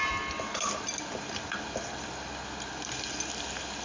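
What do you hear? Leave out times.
Sweet potato fries deep-frying in a pot of hot oil, with faint scattered crackling ticks.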